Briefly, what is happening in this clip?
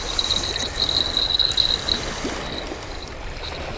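Lake water washing against the shore, a steady rushing noise with a low rumble.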